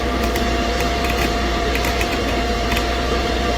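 Scattered light clicks from a scan tool's controls being worked as the code-scan results are scrolled, over a steady faint hum and hiss.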